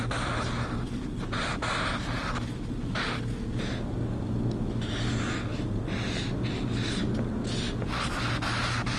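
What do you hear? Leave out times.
Marker pen scratching across paper in many short strokes, over a steady low hum.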